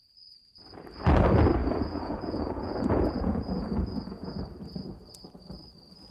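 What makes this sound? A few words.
thunder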